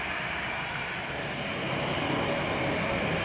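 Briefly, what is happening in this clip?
Jet engines of an Airbus A321, CFM56 turbofans, running at low power as it taxis on the runway.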